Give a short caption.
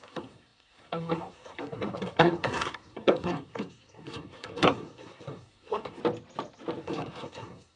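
Hollow bamboo poles knocking and clattering against the bamboo raft as they are laid and shifted into place, a string of sharp wooden knocks with short gaps.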